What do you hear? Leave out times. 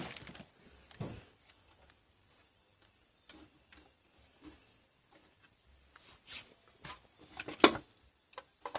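Handling noise from a plastic cordless-drill battery case being closed over its cells and wiring: irregular rustling and scraping, with a few sharp plastic clicks.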